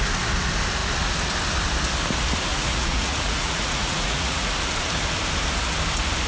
Soundscapes > Nature
Rain with distant thunder
lightning, rain, storm, thunder, weather